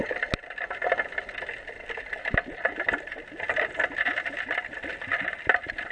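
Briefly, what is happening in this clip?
River water heard through a submerged camera.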